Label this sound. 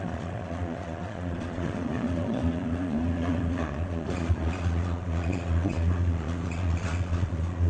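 tram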